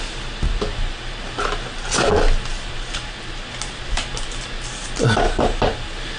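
Clear hard plastic card case being opened and closed around a trading card: quiet handling with a few sharp plastic clicks, one about two and a half seconds in and a quick cluster a little past five seconds.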